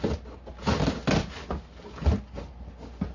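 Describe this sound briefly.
Bubble wrap crinkling and rustling as it is handled and the tape holding it is slit and torn, in irregular bursts with quiet pauses between.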